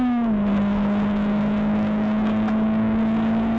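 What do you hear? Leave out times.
Acura RSX Type-S's K20A2 2.0-litre four-cylinder engine at full throttle on track, heard from inside the cabin.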